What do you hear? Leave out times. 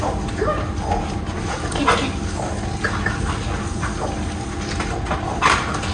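A dog and a person moving about in play: scattered soft footfalls and scuffling.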